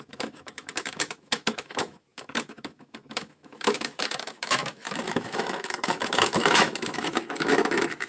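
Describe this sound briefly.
Scissors snipping through a clear plastic blister tray, with short sharp clicks and the crackle of stiff plastic.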